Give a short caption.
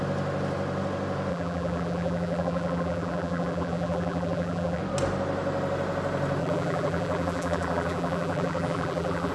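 John Deere 120 excavator's diesel engine running steadily while the stick is lowered onto a shop-built adapter for a test fit. There are a few sharp knocks.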